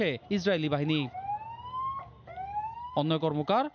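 An ambulance siren wailing in two rising sweeps of about a second each, with voices before and after.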